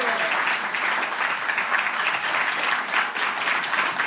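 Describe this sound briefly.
Audience applauding.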